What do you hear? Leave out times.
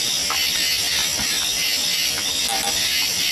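A steady, pulsing chirring of night insects.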